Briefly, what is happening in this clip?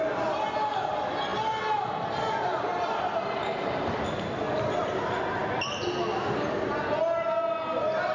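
Basketball game sound in an echoing school gym: a ball dribbled on the hardwood court, sneakers squeaking now and then, and the crowd and players talking and calling out throughout.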